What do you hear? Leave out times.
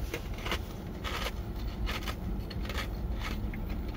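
Ice being chewed.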